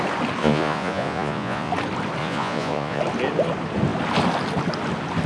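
Steady wind and water noise, with faint scattered ticks and clicks.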